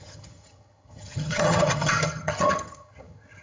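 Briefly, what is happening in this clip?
Metal cookware clattering and knocking in a stainless-steel sink as a pot and strainer are handled.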